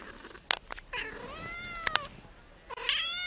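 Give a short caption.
Kitten meowing.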